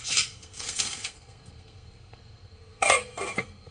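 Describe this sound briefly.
Stainless steel pot and lid clanking.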